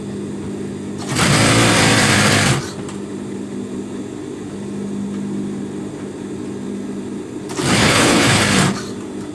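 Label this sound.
sewing machine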